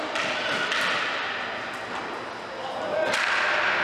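Live ball hockey play in an arena: sharp cracks of sticks and the ball against sticks, goalie pads and boards over a steady hall din, with the loudest crack about three seconds in.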